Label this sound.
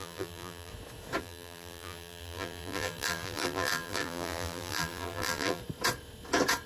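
handling gear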